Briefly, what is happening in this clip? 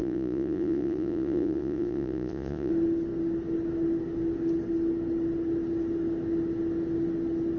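Cabin noise inside a Boeing 747-400 taxiing with its engines at idle.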